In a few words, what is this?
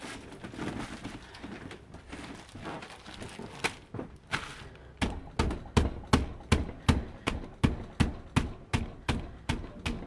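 fist pounding bag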